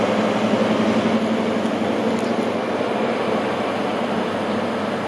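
Diesel engine of an HST Class 43 power car running with a steady drone as the train moves off, slowly fading.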